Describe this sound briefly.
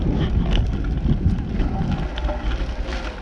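Strong wind buffeting a bicycle-mounted camera's microphone while riding, an uneven low rumble.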